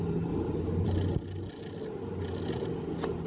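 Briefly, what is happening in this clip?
Zamperla Windstorm roller coaster train running on its steel track, a steady rumble.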